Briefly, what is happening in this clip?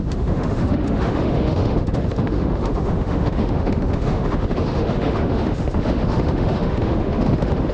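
Steady, heavy wind buffeting a GoPro Hero 9's microphone as a Pace RC295 mountain bike descends at speed. Underneath are the tyres rolling and the bike rattling over stony singletrack, with frequent small knocks.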